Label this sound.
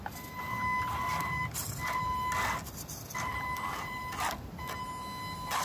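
RC car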